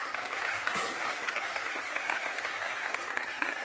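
Audience applauding, a steady patter of many hands that dies away near the end.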